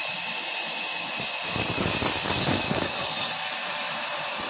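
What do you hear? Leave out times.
Sawmill band saw running with a steady high whine as its blade cuts through a log section being fed by hand.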